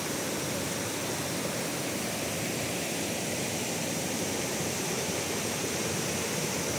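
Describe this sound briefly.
Stream rushing over rock slabs and a small waterfall.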